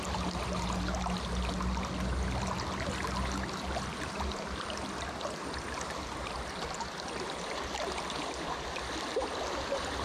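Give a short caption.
River water running steadily, with a few scattered small clicks and taps.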